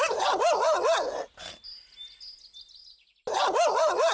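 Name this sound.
dog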